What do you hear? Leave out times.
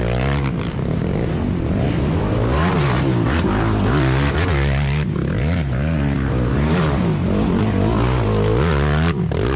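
Racing ATV engines revving up and down as quads pull through the course one after another.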